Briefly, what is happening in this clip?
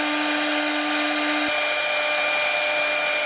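CNC router spindle running at speed.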